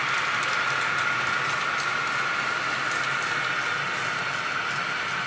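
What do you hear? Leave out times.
A long model freight train of autorack cars rolling past on the layout: a steady rumble of wheels on track with a high whine and light clicking.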